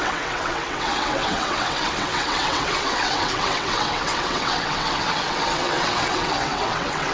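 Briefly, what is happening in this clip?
Creek water running and splashing around a Redcat Gen8 Scout II 1/10-scale RC crawler as it drives through, with a faint whine from its electric drivetrain rising and falling.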